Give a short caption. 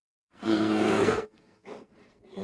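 Grizzly bear roaring.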